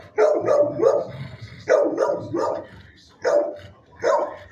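Dogs barking, about nine barks in quick runs of two or three.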